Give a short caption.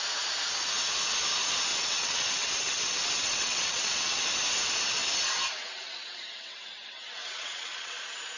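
HiKOKI angle grinder cutting into a concrete paving slab.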